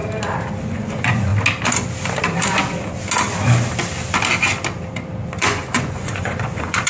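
Irregular light clicks and taps of wires and breaker parts being handled and pushed into a consumer unit during wiring.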